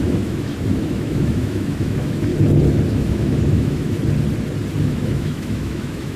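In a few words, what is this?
thunder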